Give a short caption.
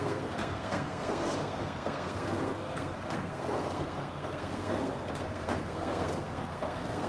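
Kolbus BF 523 bookbinding line running: a loud, steady mechanical clatter with many small rapid clicks.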